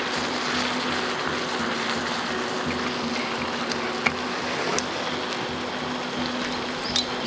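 Gas canister camping stove burner running under a pan of spaghetti simmering in the last of its cooking water, a steady hiss with a low hum. Wooden chopsticks click against the aluminium pan a few times.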